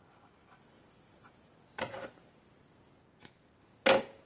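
Scissors cutting the yarn at the end of a crochet row: a short handling clatter about halfway through, then one sharp snip near the end.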